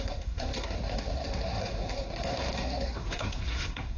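Industrial flatbed sewing machine running faintly as it stitches, with a steady mechanical hum. A few sharp clicks come about three and a half seconds in.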